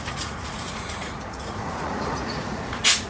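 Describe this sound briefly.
A few sharp knocks and clicks.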